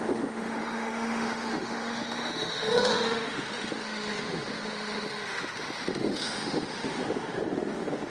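The 847 cc overhead-cam four-cylinder engine of an MG M-type Midget running at low speed as the car pulls away across grass. A brief, louder pitched sound comes about three seconds in.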